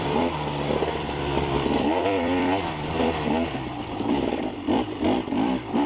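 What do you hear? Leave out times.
KTM off-road motorcycle engine ridden along a dirt trail, its pitch rising and falling again and again with throttle and gear changes.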